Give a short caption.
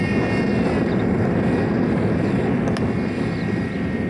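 Electric motor and propeller of a foam RC model plane at full throttle for a hand launch.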